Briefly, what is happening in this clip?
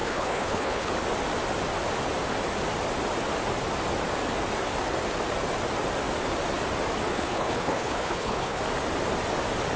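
Steady, even rushing noise with its weight in the low middle and no breaks or changes: the masking sound of a subliminal audio track, under which quiet affirmations are meant to play.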